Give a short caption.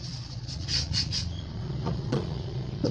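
Abrasive paper rubbed back and forth on the steel crankshaft of an air compressor pump to clean off rust.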